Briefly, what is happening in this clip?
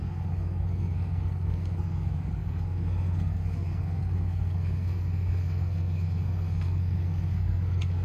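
Steady low machinery hum from a moored patrol ship, the even drone of onboard engines or generators running while alongside.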